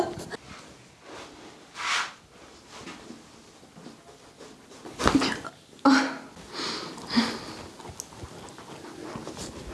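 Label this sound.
human breathing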